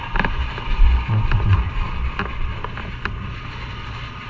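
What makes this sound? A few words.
footsteps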